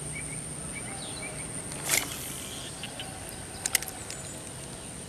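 Outdoor ambience with a steady high-pitched insect drone and a few short chirps in the first second. Close handling noise from fishing gear sits over it: a sharp swish about two seconds in and a couple of clicks near four seconds.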